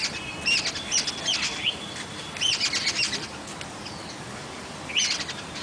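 Small birds chirping in several short runs of quick, high calls, with quiet gaps between them.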